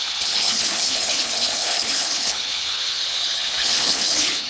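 Handheld angle grinder grinding down a rough weld seam on a car's steel body panel: a steady, high grinding hiss of the disc on metal. It swells and eases several times as the disc is pressed on and let off, smoothing the weld for painting.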